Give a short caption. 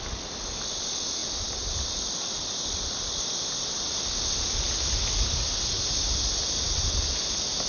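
Dense insect chorus.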